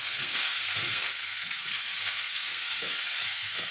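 Washed rice frying in oil in a pan, sizzling steadily, while a spoon stirs through it with soft scrapes and knocks.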